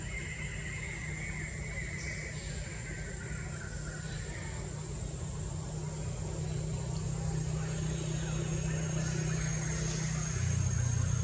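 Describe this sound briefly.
Outdoor ambience.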